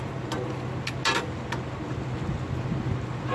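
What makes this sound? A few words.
wok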